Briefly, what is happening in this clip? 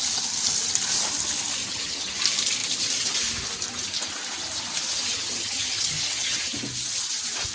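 Water from a garden hose spraying onto a backhoe loader's tyres and bodywork.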